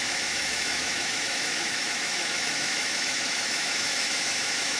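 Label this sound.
steam locomotive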